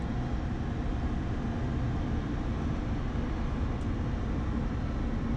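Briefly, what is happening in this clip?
Lamborghini Huracán's V10 engine heard from inside the cabin under full-throttle acceleration, its pitch climbing and dropping back through several quick automatic upshifts.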